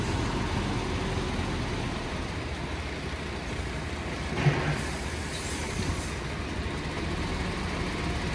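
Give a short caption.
Heavy lorry engine running steadily, with several short hisses of air brakes.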